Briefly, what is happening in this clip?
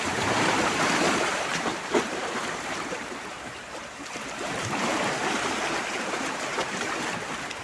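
Small sea waves washing and splashing around shoreline rocks.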